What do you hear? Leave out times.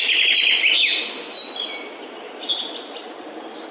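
Birdsong.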